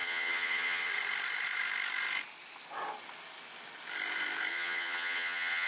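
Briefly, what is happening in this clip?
Titan power checkering tool, its flexible-shaft-driven cutter running and cutting checkering lines into a black walnut gunstock.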